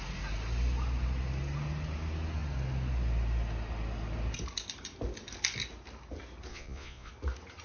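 Small car's engine and low rumble as it pulls away, the engine note rising and then holding for about four seconds, followed by a run of sharp clicks and knocks.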